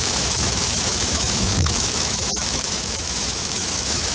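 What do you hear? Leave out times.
Heavy rain hitting a moving car's windshield and roof, heard from inside the cabin as a steady hiss.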